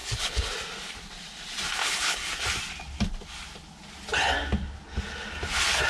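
Hands wiping excess adhesive off a VW New Beetle's plastic door mirror casing and handling it: soft rubbing and scuffing, with two light knocks in the middle.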